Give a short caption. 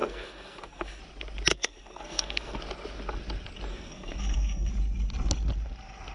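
Mountain bike rolling over a dirt forest trail: tyre noise on the dirt with frequent knocks and rattles of the bike over bumps, and wind rumbling on the microphone.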